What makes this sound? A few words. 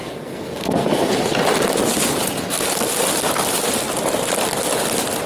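pine needles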